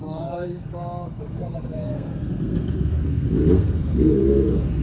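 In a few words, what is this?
motorcycle engine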